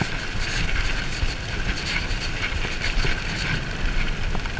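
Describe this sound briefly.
Mountain bike riding fast over a dirt and gravel track: a continuous noise of tyres on the loose surface and wind buffeting the microphone, with the bike rattling and knocking over bumps now and then.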